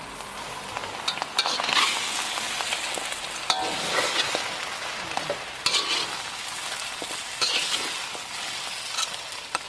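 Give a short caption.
Crab, vermicelli noodles and onions sizzling in a hot wok as they are tossed with a metal ladle and spatula, with irregular scrapes and clinks of the utensils against the wok over the steady frying hiss.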